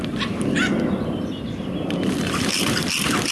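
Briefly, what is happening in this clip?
Plastic bin bag rustling and crackling as it is handled inside a metal waste bin.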